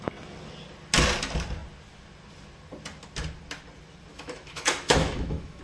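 A door knocking shut twice, about four seconds apart, with a few lighter clicks and rattles in between.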